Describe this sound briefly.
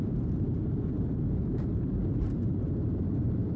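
Boeing 737 jet airliner's engines at takeoff power, heard from inside the cabin during the takeoff and climb-out.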